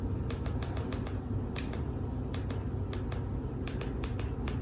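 A run of light, irregular clicks, about a dozen, with a sharper one near two seconds in, over a steady low hum.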